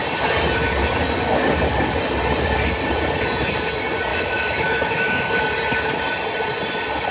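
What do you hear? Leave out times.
Freight train of loaded tank cars rolling past on steel rails, the wheels clattering steadily over the track, with a steady high-pitched ringing tone over the rumble.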